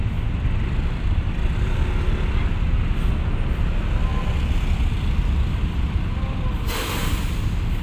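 Mercedes-Benz coach's diesel engine running with a steady low rumble as the bus rolls slowly off a ferry ramp, with one sharp hiss of air-brake air released about six and a half seconds in.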